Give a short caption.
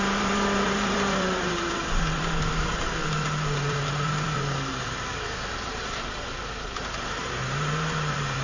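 Winch on a 4x4 pickup hauling in its line to anchor the stuck truck to a tree: a steady motor whine that sags in pitch several times as it takes up load.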